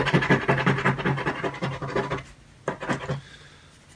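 Scratching off the coating of a paper scratch-lottery ticket: quick, rapid scratching strokes for about two and a half seconds, then a brief pause and a few more strokes about three seconds in.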